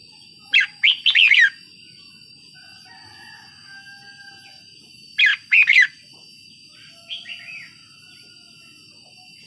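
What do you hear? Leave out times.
Red-whiskered bulbul singing.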